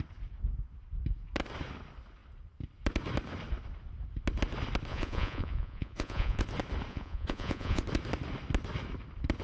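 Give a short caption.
Fireworks International's Thunder King firework going off: shots launching one after another and bursting overhead in a near-continuous barrage of sharp pops and bangs.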